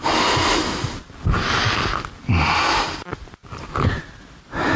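A man breathing heavily, about five noisy breaths roughly a second apart, through a stretch just after hard kicking drills.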